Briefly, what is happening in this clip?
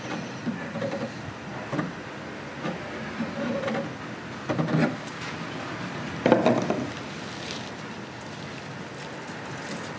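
Light handling sounds of hands pressing dry craft moss onto a model house's eaves: soft rustles and small knocks.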